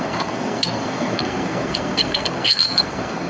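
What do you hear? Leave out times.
Steel hydraulic fitting parts clinking and scraping together as they are reassembled by hand.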